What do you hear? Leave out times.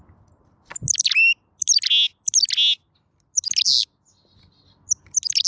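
Carolina chickadee calling repeatedly close by.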